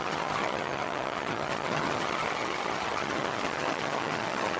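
Steady rushing of air from an electric desk fan on setting three blowing straight onto a compact camera's built-in microphone, which is covered by a homemade wind muffler cut from paint-roller fabric.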